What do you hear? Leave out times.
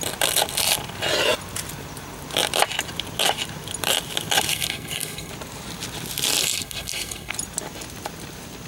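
A string of irregular sharp clicks, knocks and crackles.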